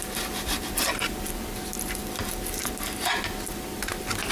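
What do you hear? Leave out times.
Fillet knife cutting and scraping against a plastic cutting board as crappie fillets are trimmed of their rib bones and skinned: a few sharp taps.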